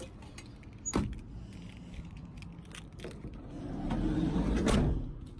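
A sharp click about half a second in. Then a Toyota HiAce van's sliding side door is pulled by hand along its track, the rumble building to a heavy thud as it shuts about four and a half seconds in.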